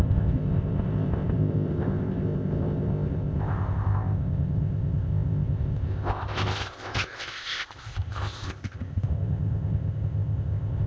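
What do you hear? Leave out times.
Motorcycle engine running steadily while riding, with wind rush on a helmet-mounted microphone.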